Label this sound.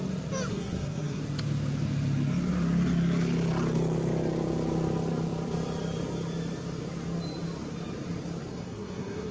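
vehicle engine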